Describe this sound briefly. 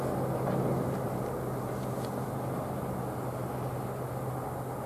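Diesel-electric locomotives of an approaching freight train running with a steady low drone.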